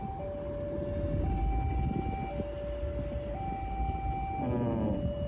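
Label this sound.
level crossing siren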